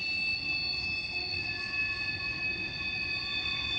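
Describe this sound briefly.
Wheels of an empty covered-hopper grain train squealing as the cars roll through the curve off the main line, over the steady rumble of the passing cars. Several high, drawn-out squeal tones overlap and slowly drift in pitch, which is wheel flanges grinding against the rail on the curve.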